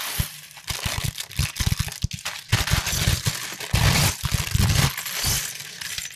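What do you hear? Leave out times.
Clear plastic parts bags and a paper instruction sheet crinkling as hands handle them and open the bags.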